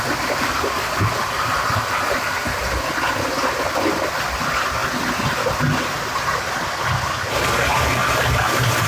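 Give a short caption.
HO-scale model trains (E444 electric locomotive hauling UIC-X coaches) running on the track: the wheels roll with a steady rush and many small clicks.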